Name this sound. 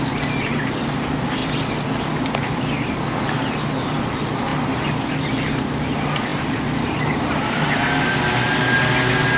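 ambience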